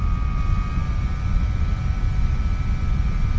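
Skyhunter FPV plane's electric motor and propeller running steadily in flight, heard as a low rumble with a thin steady whine that steps up slightly about a second in.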